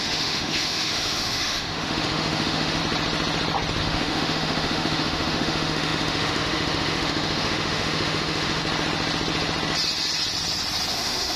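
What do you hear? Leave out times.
A single-cylinder diesel engine running steadily, driving a large circular saw blade ripping coconut wood into boards.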